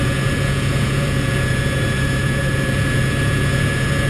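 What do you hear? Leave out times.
Steady drone of a helicopter's engine and rotor inside the cabin, with a steady high whine over a heavy low hum.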